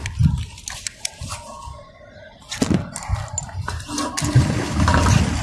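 A steel carabiner clicking and clanking as it is clipped onto the magnet-fishing rope, loudest right at the start, then a knock, and in the second half the magnet splashing into the water below as a rushing noise.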